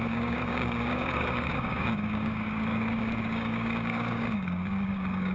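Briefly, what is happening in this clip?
Quad (ATV) engine heard from the machine itself, running hard at high revs under load on soft dune sand.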